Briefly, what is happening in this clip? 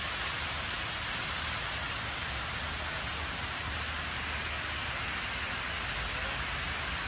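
Water pouring down the tall inner faces of the Hines Waterwall fountain, a steady even rush of falling water.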